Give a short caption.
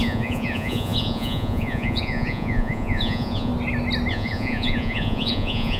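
Small birds chirping in quick, repeated twittering notes, over a steady low hum and background noise.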